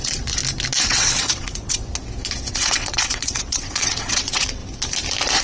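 Foil wrapper of a Magic: The Gathering booster pack being torn open and crinkled by hand: a run of irregular sharp crackles, louder about half a second in and again near the end.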